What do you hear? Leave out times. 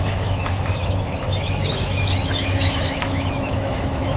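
Wild birds chirping and singing in a faint early-morning dawn chorus, many short rising and falling notes overlapping.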